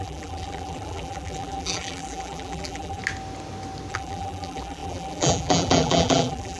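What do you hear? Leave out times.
A utensil stirring sour cream into chicken and soup in a skillet, with scattered light clicks against the pan.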